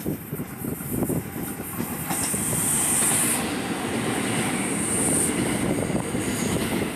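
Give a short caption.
R179 subway train pulling into the station: the rumble of wheels on rail builds, with brief high squeals.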